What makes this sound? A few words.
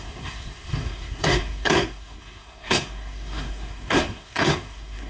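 spoon in pan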